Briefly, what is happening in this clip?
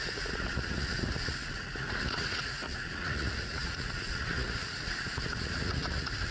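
Motorboat running fast over the sea, with wind and rushing water loud on a camera fixed to the hull.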